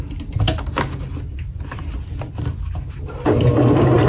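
A few faint clicks and rustles of the paper foundation being set under the presser foot, then, near the end, a sewing machine starts up and runs steadily, stitching through the paper and fabric.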